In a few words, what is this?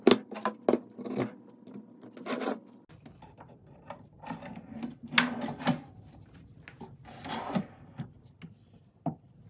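wooden blocks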